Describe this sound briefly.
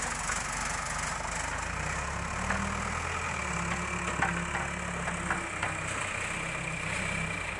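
Diesel engine of a Tata Hitachi TH76 backhoe loader running steadily, its speed stepping up and down as the loader lifts, tips and backs away with a bucket of sand.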